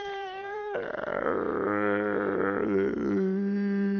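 A man's voice making long, drawn-out vocal sounds: a higher held note for about a second, then a lower note held steady for the last couple of seconds. It is a dumbfounded, mocking "daah" of bewilderment.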